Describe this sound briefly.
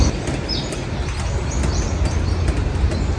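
Garden ambience.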